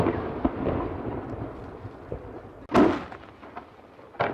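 Aerial firework shells bursting with rolling echoes: crackling and a fading rumble at first, then one loud boom about three seconds in and a smaller boom near the end.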